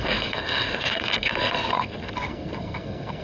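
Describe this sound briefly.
Handling noise from a hand-held camera being carried.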